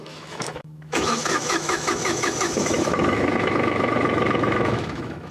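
Small diesel tractor engine cranked by its electric starter about half a second in. It catches quickly and runs, the sound easing off near the end. The starter is fed by a lithium battery, and the quick start shows the battery has plenty of cranking power.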